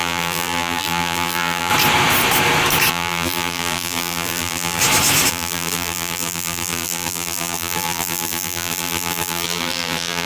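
Rubbing and scratching handling noise on a hand-held phone being carried along, with a rapid run of scratchy ticks through the middle, over a steady low hum.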